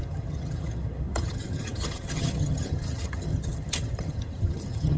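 Two sharp snips, about one and a half seconds in and again near four seconds, from cutting the stems of garden greens, over faint low background noise.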